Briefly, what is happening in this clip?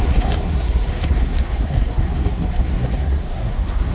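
Steady low rumble of a moving vehicle's road and engine noise heard from inside the cabin, with a few faint clicks.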